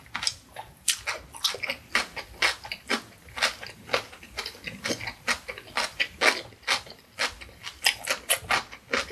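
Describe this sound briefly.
Close-miked eating sounds of a person with a mouthful of Indomie Mi Goreng instant noodles.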